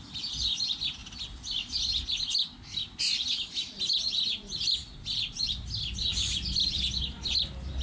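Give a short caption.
House sparrows chirping continuously, a dense chatter of quick, high chirps.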